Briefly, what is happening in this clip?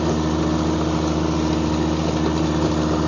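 John Deere 1025R compact tractor's three-cylinder diesel running steadily, driving a rear PTO flail mower through standing dry corn stalks.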